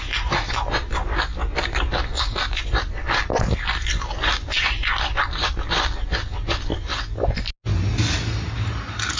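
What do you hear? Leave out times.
Close-miked biting, crunching and chewing of frosty ice cubes. There are dense irregular crunches throughout, with a few louder bites.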